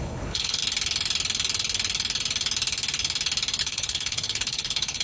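Rapid, even mechanical clicking like a ratchet, more than ten clicks a second, with a hiss behind it. It starts about half a second in.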